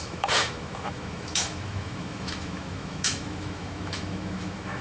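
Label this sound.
handling clicks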